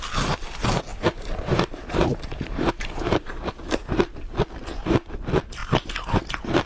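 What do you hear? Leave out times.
Close-miked crunching of chunks of frosty, powder-coated ice being bitten and chewed: a dense, irregular run of sharp cracks and crackles.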